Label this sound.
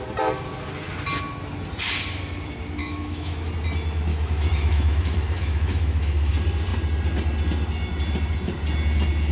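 commuter train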